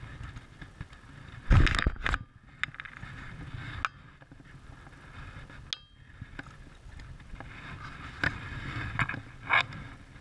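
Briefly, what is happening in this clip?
Close handling noise on a body-worn action camera: irregular scraping, rubbing and bumping against the microphone.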